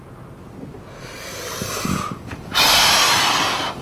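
A man's heavy breathing close on the microphone: a breath drawn in that swells for about a second, then a very loud, sudden sigh out just before the three-second mark that fades away over about a second.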